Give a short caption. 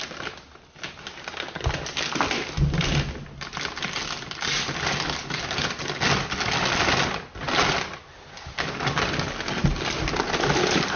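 Plastic packing bag and bubble wrap crinkling and rustling as a boxed item is unwrapped and handled, with a few dull thumps.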